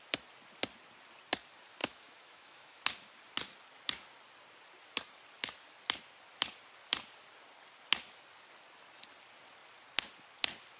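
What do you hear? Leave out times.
Hand-held stone hammer striking hot steel on a stone anvil while forging.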